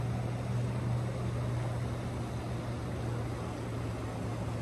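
A steady low engine hum, a motor running without change over a background of outdoor noise.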